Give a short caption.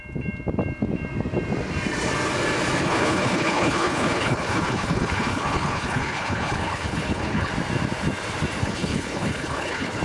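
Freight train passing, led by two NR class diesel-electric locomotives.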